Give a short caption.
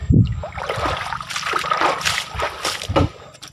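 Footsteps squelching and sloshing through wet mud and shallow creek water, uneven and irregular.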